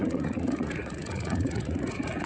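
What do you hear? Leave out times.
Steady low rumble aboard a small outrigger fishing boat at sea: wind and water noise around the hull, with no clear engine tone.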